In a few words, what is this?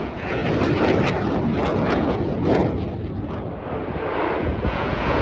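jet aircraft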